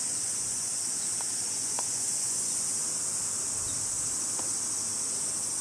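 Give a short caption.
A steady, high-pitched chorus of insects chirring without a break.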